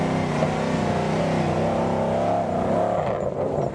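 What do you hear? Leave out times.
Off-road trial buggy's engine revving hard as it climbs a steep slope, the pitch rising and falling as the driver works the throttle.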